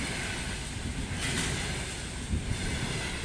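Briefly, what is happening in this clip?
EP20 electric locomotive and a train of double-deck passenger coaches running through at speed.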